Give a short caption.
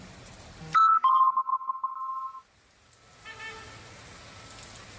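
Rain falling steadily on a street.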